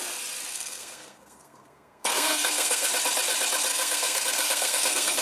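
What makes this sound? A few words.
car engine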